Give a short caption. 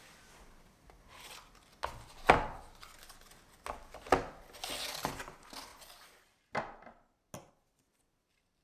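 Close-up handling of satin ribbon. In the first part, plastic ribbon spools are set down with a few sharp clicks and ribbon is pulled off them with short rasping sounds. After a brief silence comes steady rustling as the ribbon is cut with kitchen scissors and folded between the fingers into a bow.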